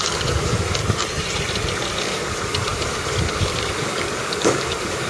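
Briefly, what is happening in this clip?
Wind rumbling unevenly on the camera microphone over a steady outdoor hiss, with a few sharp clicks.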